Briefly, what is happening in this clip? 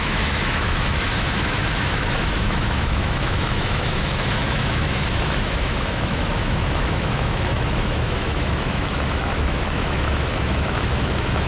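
Heavy rain pouring steadily, with wind rumbling on the microphone.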